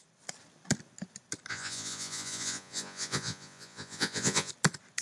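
Typing on a computer keyboard: scattered single keystrokes, with a quick, even run of rapid key taps in the middle.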